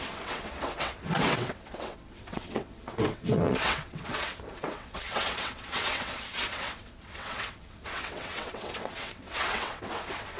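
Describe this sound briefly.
Art supplies being handled and set down on a sheet-covered table: irregular knocks, light thuds and rustling.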